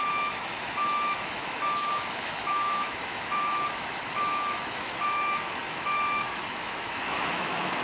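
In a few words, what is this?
reversing alarm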